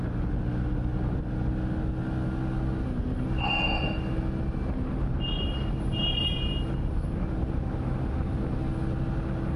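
Motorcycle engine running steadily under way, with road and wind noise. Short vehicle-horn honks cut in: one louder honk about three and a half seconds in, then two quick higher honks around five to six seconds in.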